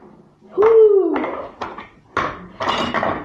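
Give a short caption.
Plastic toy building blocks clattering and knocking together as they are rummaged and handled, with scattered clicks.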